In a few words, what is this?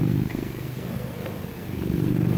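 cat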